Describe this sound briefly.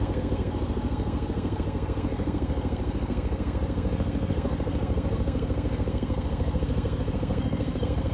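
Homemade table circular saw finishing a rip cut through a teak log.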